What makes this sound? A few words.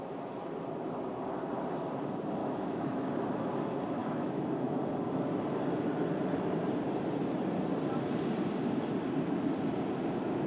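engine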